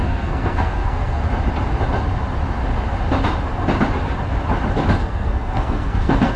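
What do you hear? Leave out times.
Kintetsu 1010-series electric train running at speed, heard from aboard: a steady rumble of wheels on rail with irregular clacks as the wheels pass over rail joints.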